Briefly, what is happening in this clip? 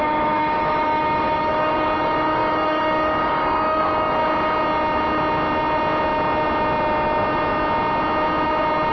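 Electric motor and propeller of a Sonic Modell AR Wing RC flying wing, heard from a camera on board in flight: a loud, steady whine with many overtones, its pitch shifting only slightly.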